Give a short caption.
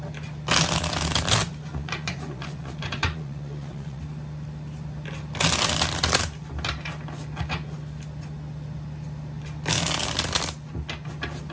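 A tarot deck being shuffled by hand.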